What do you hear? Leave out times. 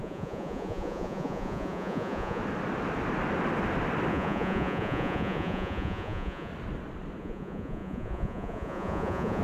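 Sea waves breaking against rocks on the shore, the wash swelling and fading in about three long surges, with wind buffeting the microphone.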